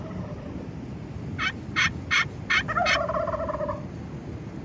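Wild turkey calling: a quick run of five short notes about a third of a second apart, ending in one longer, lower drawn-out note.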